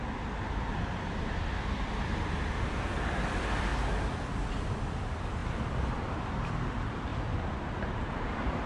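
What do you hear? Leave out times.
Road traffic noise.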